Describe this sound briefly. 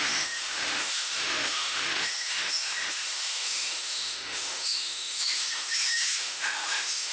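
Sunnen HBS-1300 resurfacing machine taking a heavy cut across the deck of a welded Volvo 240 cylinder head: a steady hiss with scattered sharp ticks.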